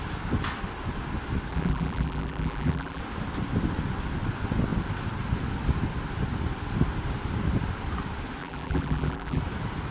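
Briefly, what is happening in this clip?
Steady low rumbling wind noise on the microphone, with a few faint clicks.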